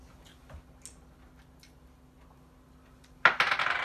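Dice thrown onto a table about three and a half seconds in, hitting sharply and clattering for about a second and a half.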